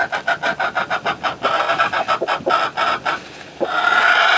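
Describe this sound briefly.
Chickens calling.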